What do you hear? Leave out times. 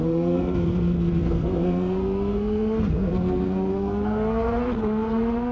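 Kawasaki ZX-6R inline-four engine through an SC Project exhaust, heard from on board while riding. The engine note climbs steadily under acceleration, with three short dips in pitch along the way.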